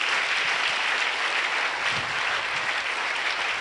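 A congregation clapping: many hands applauding steadily.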